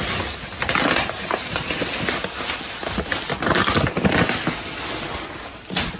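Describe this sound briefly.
Thin plastic shopping bag and a glossy plastic rice bag crinkling and rustling as they are handled, in irregular bursts.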